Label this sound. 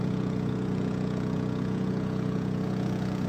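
boat engine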